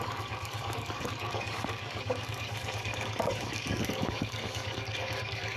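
A low, steady engine-like hum that stops abruptly near the end, with a few sharp clicks of a knife cutting potatoes by hand over a bucket of water, the loudest about three and a half seconds in.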